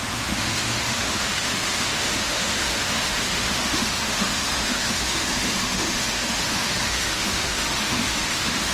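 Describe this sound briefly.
Running water with a steady rush: water pouring into a pond, with no pauses or changes.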